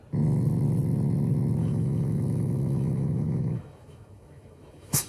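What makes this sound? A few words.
dog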